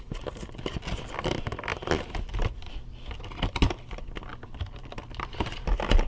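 Packaging being opened close to the microphone: irregular crinkling, tearing and scraping of plastic wrap and cardboard as a Pokémon card collection box is unwrapped.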